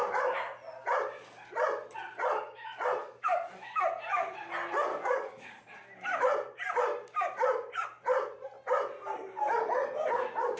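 Shelter dogs barking over and over, their barks overlapping with hardly a gap, over a faint steady low hum.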